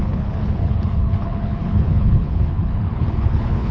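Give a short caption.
Wind buffeting the microphone of a fat-tire electric bike riding along a sandy beach, with a steady whine from the bike's electric motor.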